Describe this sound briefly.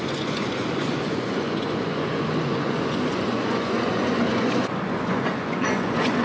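Trams rolling slowly over wet street track and switches.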